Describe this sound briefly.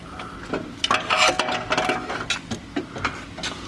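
Irregular metal clinks and knocks from hand tools and parts against the car's underbody hardware, some ringing briefly.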